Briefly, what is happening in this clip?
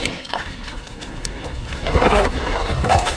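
Cast net being hauled out of the sea, water splashing and dripping off the mesh, with small ticks throughout.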